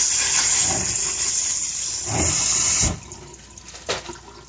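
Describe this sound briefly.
Kitchen faucet running water onto hot boiled bitter leaves in a stainless steel colander in the sink, the leaves worked by hand as they are cooled.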